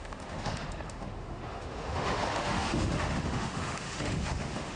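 A 700-ton, 145-foot reactor exhaust stack toppling after its base was blown with dynamite and crashing to the ground: a deep rumble that swells about two seconds in, is loudest around three seconds, and dies away near the end, with a few sharp cracks of breaking debris.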